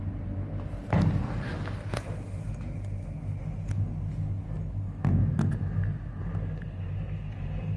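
Steady low rumble and hum inside a moving Maokong Gondola cabin, with a few sharp knocks and clicks: one about a second in, one around two seconds, and two more past the middle.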